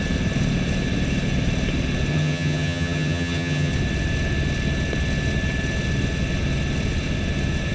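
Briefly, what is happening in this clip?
Helicopter in cruise flight heard from inside the cabin.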